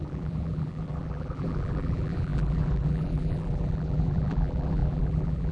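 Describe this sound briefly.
Motor vehicle engine running with a low, steady rumble.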